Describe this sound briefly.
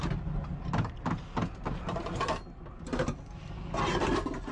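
Pots, a lid and utensils knocking and clinking in a boat's galley, with water running and splashing at the sink, over a steady low rumble.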